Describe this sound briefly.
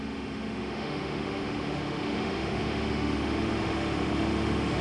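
A steady noisy drone: a hiss with several low, steady hum tones beneath it, slowly growing louder.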